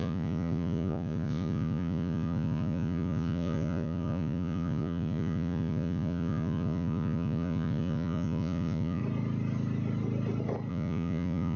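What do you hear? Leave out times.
An engine on the squid-fishing boat running steadily at constant speed, a loud, unchanging low drone.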